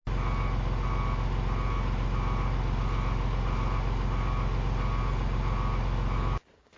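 A heavy vehicle's engine running with its backup alarm beeping about twice a second: the vehicle is reversing. The sound starts and cuts off abruptly.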